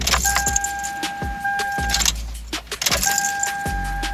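Ignition key jangling and clicking as it is turned off and back on twice; each time the key comes on, a steady whine with a low hum runs for about two seconds and cuts off, the electric fuel pump priming to build fuel pressure before the engine is started.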